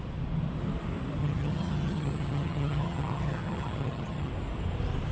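Steady road traffic noise: vehicle engines running close by on a busy street, mostly a low rumble.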